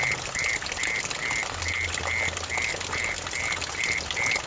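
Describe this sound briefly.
A mole cricket's steady, evenly pulsed high trill over a thin stream of water splashing continuously into a puddle.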